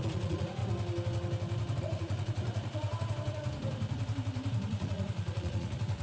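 Motorcycle engine idling steadily with a fast, even pulse.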